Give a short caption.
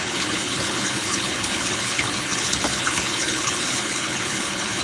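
Tap water running in a steady stream and splashing onto a small hedgehog held in a hand over a sink.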